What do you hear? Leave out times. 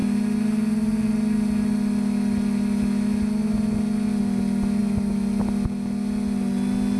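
Drone's DJI 2212 brushless motors and 9450 propellers buzzing steadily, heard close from the onboard camera.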